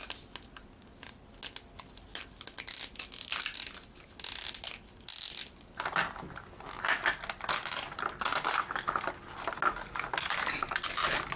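Plastic wrapping on two 5 Surprise Mini Brands capsule balls crinkling and tearing as it is peeled off by hand, with small clicks and rustles of the plastic capsules being handled and opened, busiest in the second half.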